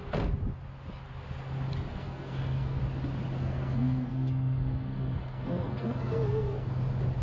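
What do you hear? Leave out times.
A steady low vehicle engine hum runs throughout.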